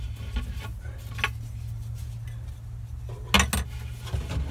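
Two sharp knocks in quick succession about three seconds in, with a lighter tap earlier, as a plywood battery plate is handled and seated in an RV battery compartment, over a low steady hum.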